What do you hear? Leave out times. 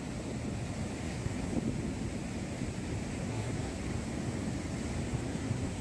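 Rain-swollen floodwater rushing and churning in a steady, loud, unbroken rush of water noise.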